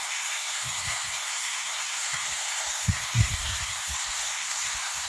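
Steady hiss of falling water from a waterfall. There are a few soft low bumps about half a second in and again between two and a half and three and a half seconds in.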